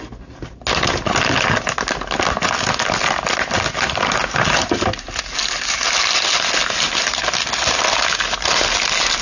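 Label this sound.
packaging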